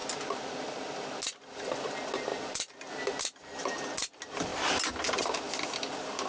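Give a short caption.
Pneumatic 23-gauge pin nailer firing 25 mm pins into the glued mitred corners, each shot a sharp snap.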